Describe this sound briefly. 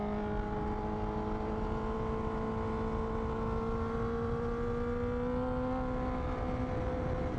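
Honda CBR1000RR-R Fireblade SP inline-four engine through an SC Project exhaust, ridden under load.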